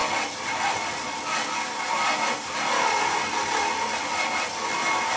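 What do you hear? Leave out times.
Meba 335DG metal-cutting band saw running: a steady machine hum and blade noise, with faint irregular ticks.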